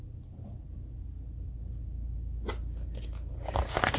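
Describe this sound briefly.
Pages of a picture book being handled and turned.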